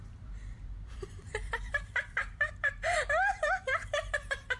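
A person laughing in a quick run of short bursts, starting about one and a half seconds in and lasting about three seconds.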